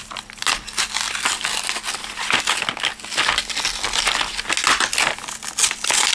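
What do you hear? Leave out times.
Cardboard-and-plastic blister pack of washi tape rolls being torn open by hand: cardboard tearing and plastic crinkling, with sharp snaps.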